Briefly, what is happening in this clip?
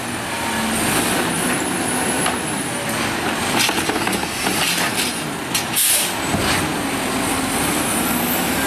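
Heil 7000 automated side-loader garbage truck: diesel engine running and revving up and down as the truck drives and works its lifting arm, with several short hisses of its air brakes.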